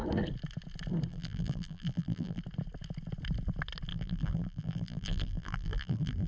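Underwater sound through a camera's waterproof housing: a steady low rumble of moving water with many sharp crackling clicks.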